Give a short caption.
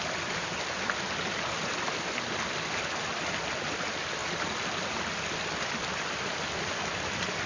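Water in a small ditch flowing steadily over a shallow bed: a constant rush with no breaks.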